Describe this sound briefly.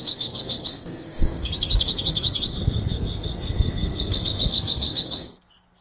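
Small birds chirping in rapid trilled runs of short, high notes, phrase after phrase.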